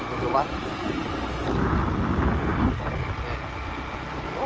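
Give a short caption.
Small motorcycle engine running steadily while riding along a dirt road, with wind rumbling on the microphone.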